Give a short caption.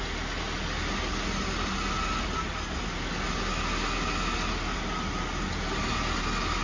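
ZF Ecomat IV 6HP504C automatic gearbox of a Scania K230UB bus, heard through an open floor hatch over the drivetrain, whining over the rumble of the 9.3 L Scania diesel.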